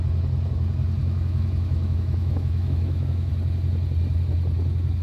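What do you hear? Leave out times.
1955 Chevrolet 210's engine idling steadily, a constant low hum.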